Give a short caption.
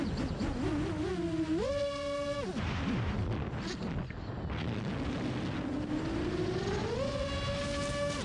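FPV quadcopter's brushless motors (Hyperlite 2206.5 1922KV) driving 6-inch props, heard from the onboard camera.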